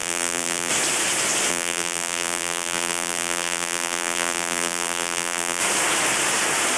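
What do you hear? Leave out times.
Heavy hailstorm: hail and rain beating down in a steady, dense hiss speckled with many small hits.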